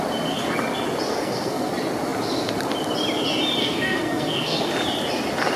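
Birds chirping and calling in short whistled notes, scattered throughout, over a steady outdoor background hush.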